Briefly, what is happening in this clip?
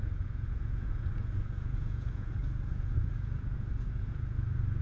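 All-terrain vehicle engine running steadily as the quad is ridden, with a few brief knocks.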